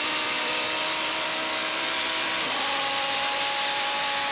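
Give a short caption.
Judd V10 engine of a Pescarolo 01 Le Mans prototype, heard onboard, running at high revs under full throttle with a steady, slowly climbing pitch.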